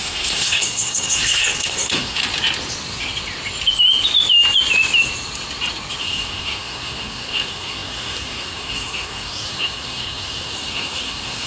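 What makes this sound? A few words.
bamboo weaving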